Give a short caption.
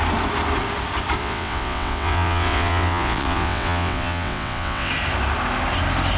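Diesel engines of Belarus MTZ-820 tractors running under load as they work through deep mud.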